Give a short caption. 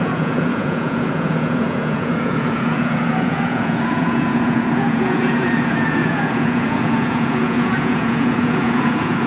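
JCB 3DX backhoe loader's diesel engine running steadily under load with a constant hum while the backhoe arm digs soil.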